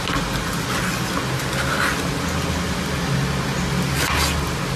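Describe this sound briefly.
Kitchen knife slicing through a peeled hairy gourd (green marrow) on a plastic cutting board, with a sharp knock each time the blade meets the board: about a dozen irregularly spaced cuts.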